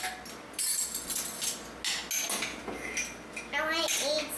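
Kitchen utensils and dishes clinking and knocking, several sharp clinks over the first few seconds. In the last second a young child's voice is heard briefly, rising and falling in pitch.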